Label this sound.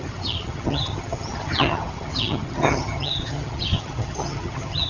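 bird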